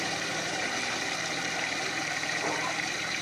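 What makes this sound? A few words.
machine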